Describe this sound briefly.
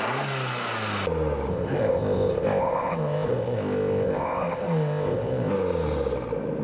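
Tuned Abarth 500's 1.4-litre turbocharged four-cylinder engine being blipped while stationary, a dozen or so short rises and falls in revs one after another.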